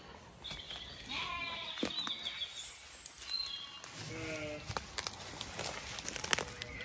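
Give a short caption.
Zwartbles sheep bleating, call after call, several often overlapping.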